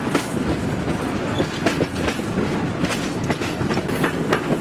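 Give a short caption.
Moving passenger train heard from a carriage window: a steady rumble of wheels on rails with many sharp clicks as the wheels cross rail joints.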